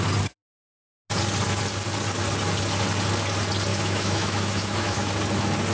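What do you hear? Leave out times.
Hot oil sizzling steadily around an egg-and-batter pancake frying in a pan, a hiss like rain.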